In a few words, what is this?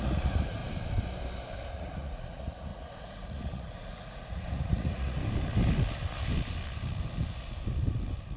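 drone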